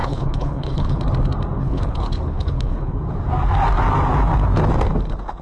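Car driving over a rough, broken road surface, heard from inside the cabin: steady low rumble of road and engine noise. It grows louder and rougher about three and a half seconds in, then drops off sharply near the end.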